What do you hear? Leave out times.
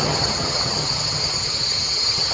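Small sea waves breaking and washing up a pebble beach, about six surges in the half minute, over a steady high chorus of crickets.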